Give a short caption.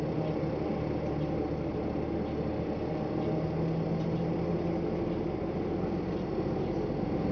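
Tour coach engine and road noise heard from inside the moving coach, the engine note shifting in pitch a few times as it drives.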